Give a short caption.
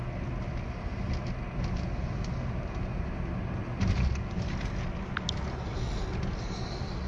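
Steady road and engine rumble heard inside a moving car's cabin.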